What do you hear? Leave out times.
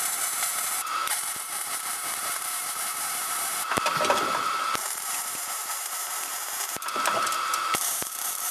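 MIG welder crackling and hissing in short runs that stop and start again several times: stitch welding a steel roll bar base plate to the floor sheet metal an inch and a half to two inches at a time.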